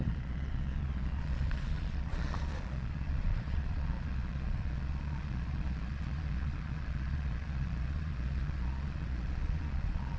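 A motor vehicle's engine idling steadily with a low, even hum, and a few brief faint high sounds about one and a half to two and a half seconds in.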